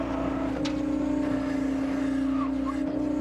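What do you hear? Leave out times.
Volumetric concrete mixer running steadily, its drive making a constant hum while the mixing auger turns and the first batch of concrete starts to come through.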